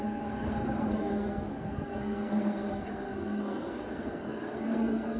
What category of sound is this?
Sound effects > Vehicles